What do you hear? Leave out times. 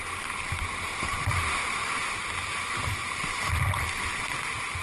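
Whitewater rapids rushing steadily around a kayak at high water, heard from a GoPro on the boat.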